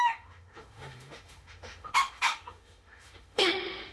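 A rooster's crow ending in a drawn-out falling note just after the start, followed by a quieter stretch with two short, sharp sounds about two seconds in and a louder burst near the end.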